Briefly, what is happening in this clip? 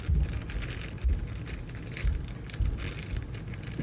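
Clear plastic zip-top bag crinkling and rustling as it is handled and its zipper pulled open.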